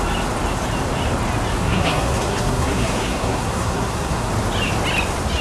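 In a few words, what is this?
birds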